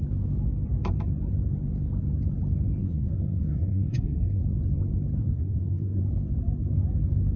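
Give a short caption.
A steady low rumble.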